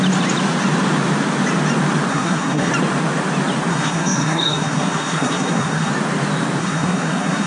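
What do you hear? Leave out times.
Distant geese honking over a steady low background hum, with short high bird chirps now and then.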